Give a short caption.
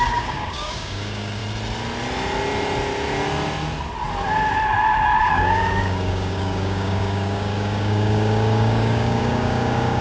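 2021 Nissan Rogue Sport's 2.0-litre four-cylinder engine under hard driving, revs climbing and falling as it is pushed.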